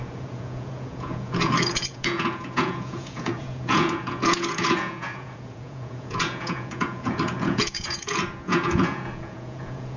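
A metal pipe coupling being threaded and tightened onto a threaded pipe nipple: spells of clicking and scraping metal, three bunches a second or two apart, over a low steady hum.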